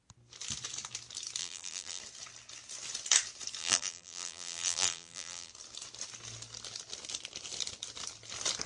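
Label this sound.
plastic bag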